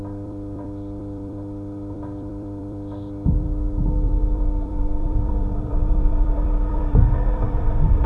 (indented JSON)
{
  "title": "Utena, Lithuania, lamp pole vibrations",
  "date": "2021-11-05 17:30:00",
  "description": "Geophone on tall lamp pole.",
  "latitude": "55.52",
  "longitude": "25.61",
  "altitude": "111",
  "timezone": "Europe/Vilnius"
}